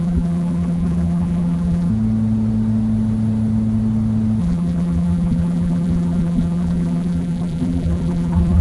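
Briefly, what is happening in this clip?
A floatplane's engine and propeller running steadily, heard from inside the cabin as the plane moves on the water.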